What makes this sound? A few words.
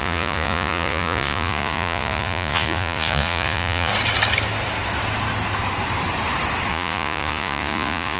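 ambient noise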